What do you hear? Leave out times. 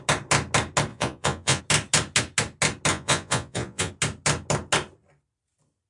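Small hammer peening copper rivets on a wooden dory plank.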